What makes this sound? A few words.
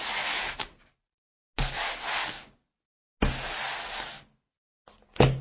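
book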